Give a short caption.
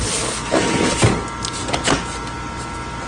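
Paper being slid and rubbed by hand along the paper feed of an HP DesignJet T120 large-format printer.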